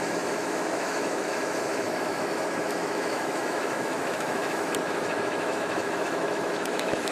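A ferry's engines running steadily under way, heard on deck as a loud, even drone with steady tones through it.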